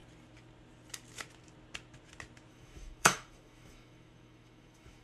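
Trading cards being handled and slid off a stack by hand: a few faint ticks and light scrapes, then one sharp click about three seconds in.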